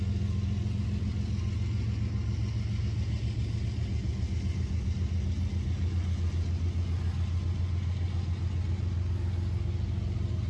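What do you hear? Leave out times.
Freight train of refrigerated boxcars rolling past.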